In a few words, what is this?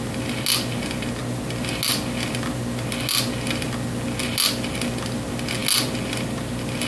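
marbles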